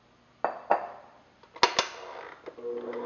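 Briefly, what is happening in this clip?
Tilt-head stand mixer: a few sharp clacks as it is handled.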